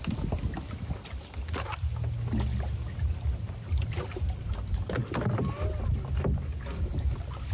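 Small boat on the water: scattered knocks and splashes against the hull over a steady low rumble.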